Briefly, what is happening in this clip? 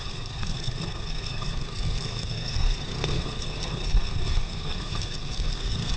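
Engine of a two-wheel-drive off-road motorcycle running at a steady, even speed while riding over rough ground.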